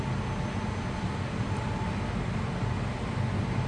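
Steady indoor background hum, low and even, with a faint high steady tone running through it; no distinct sound events.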